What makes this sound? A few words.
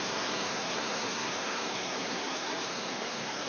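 stream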